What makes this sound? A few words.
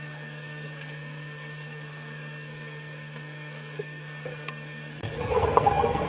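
water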